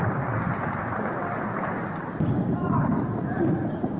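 Crowd noise in a school gym during a basketball game: many overlapping voices from the spectators and players, with a sharp knock about two and a half seconds in and a few louder shouts near the end.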